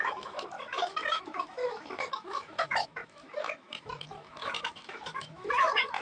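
Close-up wet chewing and mouth smacking of a person eating, irregular clicky mouth noises with a louder stretch near the end.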